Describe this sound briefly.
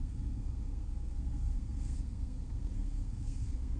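Steady low background rumble that holds at an even level, with a faint thin hum above it.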